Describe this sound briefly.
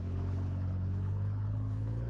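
Off-road Jeep engine working under load on a rock climb.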